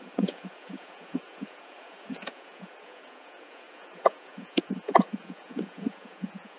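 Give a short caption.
Stylus tapping and knocking on a tablet screen while writing.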